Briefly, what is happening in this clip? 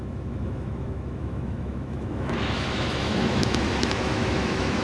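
Inside an express coach at highway speed: a steady low drone of engine and tyres on the road.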